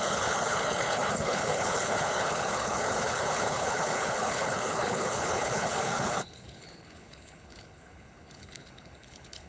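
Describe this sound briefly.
Small canister-top gas camping stove burning under a pot of water, a steady hiss.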